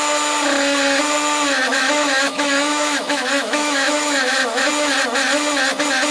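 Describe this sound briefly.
Electric bench buffer motor running with a steady hum while a cast copper-alloy ingot is pressed against its spinning buffing wheel, the pitch wavering and dipping slightly under the load. There are a few brief dropouts in the sound.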